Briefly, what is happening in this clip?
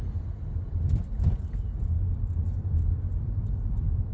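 Volkswagen Taigun GT's 1.5 TSI turbocharged four-cylinder petrol engine with stock exhaust, heard from inside the cabin while driving, over steady road noise.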